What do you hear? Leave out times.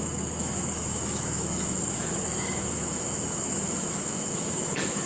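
A steady high-pitched background trill or whine with a faint low hum.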